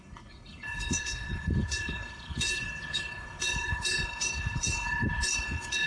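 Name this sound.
cowbell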